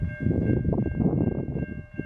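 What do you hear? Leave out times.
Air horn of an approaching CN ET44AC diesel-electric freight locomotive sounding a chord.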